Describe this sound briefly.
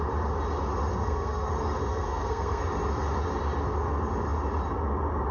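Siemens-Duewag U2 light-rail car standing still, giving off a steady low hum and rushing noise.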